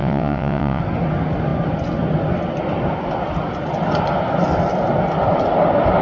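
Boeing 757 jet engines running as the airliner rolls along the runway, heard from a distance as a loud, steady, low rumble with a faint hum underneath.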